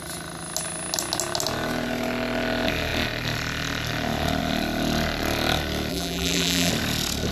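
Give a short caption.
Pink percussive massage gun with its ball head fitted.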